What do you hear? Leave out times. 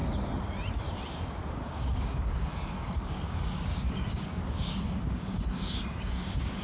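Wind rumbling on the microphone, with birds chirping.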